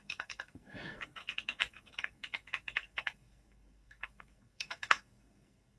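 Typing on a computer keyboard: a quick run of keystrokes for about three seconds, then a pause and a few more key presses near the end.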